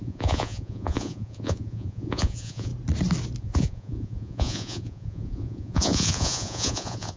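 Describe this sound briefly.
A spoon digging into and scooping loose cornstarch powder on a plate, making a run of soft crunches at an uneven pace, with a few louder ones.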